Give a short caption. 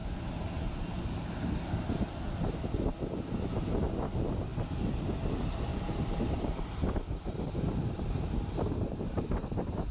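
Airport apron noise: a steady high whine of aircraft machinery over a loud, low rumble.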